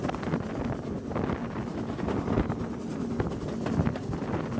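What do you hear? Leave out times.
Wind buffeting the microphone held out of the window of a moving steam-hauled train, over the train's rumbling running noise.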